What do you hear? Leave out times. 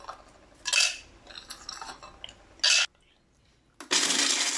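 A few clicks and knocks of the jar and spices being handled.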